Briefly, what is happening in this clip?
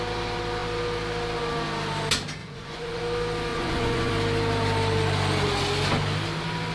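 Skid loader engine running steadily under load while dragging a truck.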